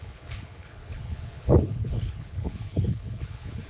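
Marker pen drawing on a flipchart pad: a run of short, uneven strokes under a low steady rumble.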